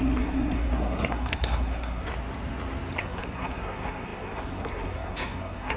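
Close-miked chewing of cheese-crust pizza crust: wet mouth sounds with scattered small crunches and clicks, the sharpest just after the start, over a steady low hum.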